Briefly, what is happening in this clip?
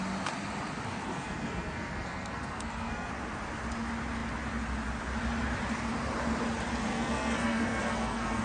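Road traffic: motor vehicles driving by on a street.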